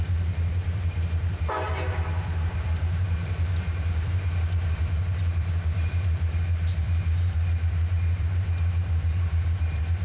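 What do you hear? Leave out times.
Norfolk Southern freight train with diesel locomotives approaching, a steady low rumble throughout.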